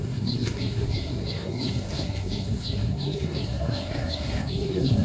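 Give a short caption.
A bird calling.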